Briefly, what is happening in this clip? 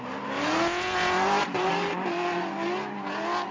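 Drift car engines revving hard, the pitch rising and falling, with tyres squealing as the cars slide sideways.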